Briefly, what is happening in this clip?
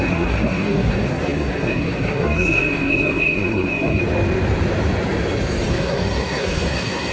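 Covered hopper cars of a freight train rolling past close by, with a steady wheel-on-rail rumble.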